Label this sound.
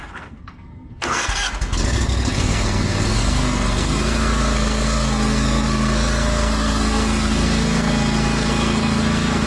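lawn mower engine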